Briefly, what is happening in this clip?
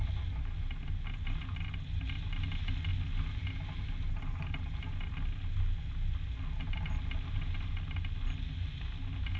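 Wind rushing over an action camera mounted on a hang glider's wing in flight: a steady low rumble of wind on the microphone, with a fainter flickering hiss above it.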